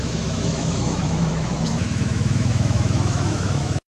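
An engine running, a steady low rumble that gets a little louder about two seconds in and then cuts off abruptly near the end.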